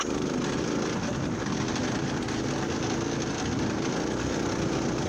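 Golf cart running steadily as it drives along a wooded trail, with a short high-pitched gliding sound right at the start.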